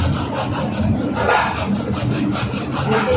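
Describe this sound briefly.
Peeled cassava root grated by hand on a metal box grater: repeated rasping strokes.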